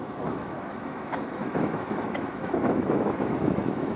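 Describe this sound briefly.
Heavy crane's diesel engine running steadily under load during a lift.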